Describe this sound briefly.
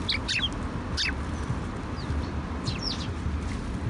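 Eurasian tree sparrows chirping in short, scattered calls as the flock feeds, with a few louder chirps standing out, over a steady low background rumble.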